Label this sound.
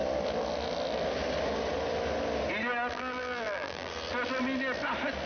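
race car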